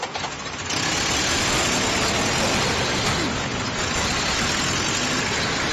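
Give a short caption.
Road roller engine starting: a few light clicks.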